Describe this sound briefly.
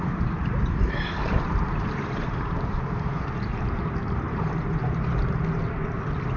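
Steady low motor hum from a boat, with water and wind noise and a few faint knocks.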